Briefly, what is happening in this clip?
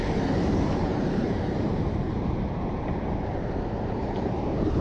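Wind buffeting the microphone as a steady low rumble, with surf washing on the shore beneath it.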